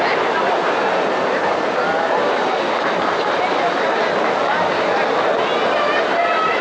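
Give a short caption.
Crowd noise from a large audience: many voices at once in a steady hubbub.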